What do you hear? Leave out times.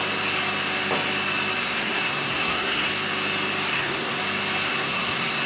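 Ultenic P30 Combo pet-grooming vacuum running steadily: a constant motor rush with a thin high whine over it.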